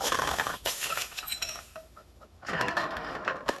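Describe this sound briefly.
Soda being poured from two plastic bottles into a large glass carboy, a steady running pour. After a cut, glass jars and bottles clink and clatter as they roll down stone-slab steps, with repeated sharp impacts and glass breaking.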